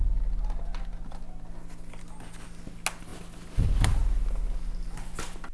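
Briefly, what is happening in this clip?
Suspense film score.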